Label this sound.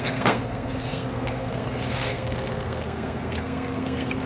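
rustling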